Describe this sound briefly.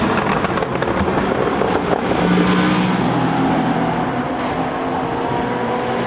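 Racing car engines at high revs on track.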